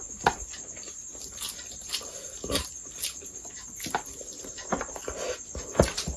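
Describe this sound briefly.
Close-up chewing and lip-smacking of a person eating curry and rice by hand: many short wet mouth clicks at an uneven pace, over a faint steady high-pitched tone.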